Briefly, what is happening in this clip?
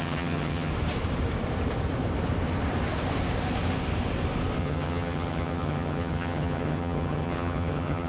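Concrete mixer truck running steadily while its drum turns and discharges concrete down the chute, a continuous engine drone with the rush of the mix over it.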